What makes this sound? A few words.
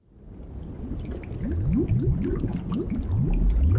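bubbles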